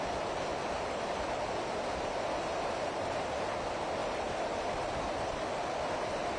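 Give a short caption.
Steady, unchanging rushing drone of jet aircraft in flight, engine and airflow noise heard aboard the filming aircraft, with no breaks or changes.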